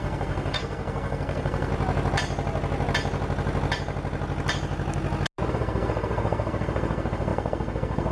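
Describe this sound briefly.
An engine running steadily at a constant speed.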